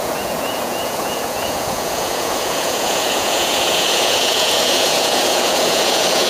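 G-scale model freight train on metal wheels, led by AristoCraft SD45 locomotives, rolling along the track. It is a faint, even rolling noise that grows louder through the second half as the train draws near and passes.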